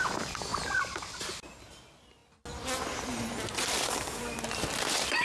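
Honey bees buzzing around the hive, with chickens clucking and a rooster starting to crow near the end. The sound cuts out completely for about a second, around one and a half seconds in.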